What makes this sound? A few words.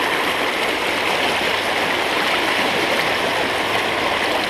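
river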